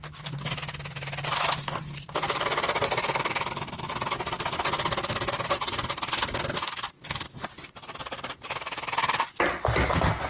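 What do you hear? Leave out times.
A hand file rasping back and forth across the sole of a high-heeled shoe, roughening the traced area so an adhesive heel pad will stick. The filing stops briefly now and then and starts again.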